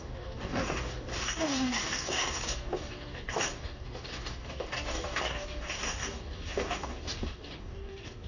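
Light metal clinks and rattles with a run of sharp clicks, and a short falling squeak about one and a half seconds in.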